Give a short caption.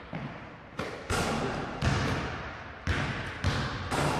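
Basketballs bouncing on a hardwood gym floor.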